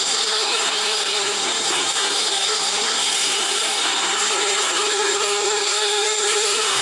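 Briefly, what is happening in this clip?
Portable shop vacuum switched on, its motor spinning up to a steady whine while the hose sucks dirt from around the small-engine stator.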